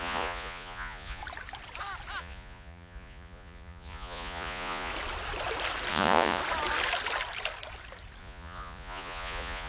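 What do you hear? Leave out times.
Penguins calling in a colony: scattered squawking calls.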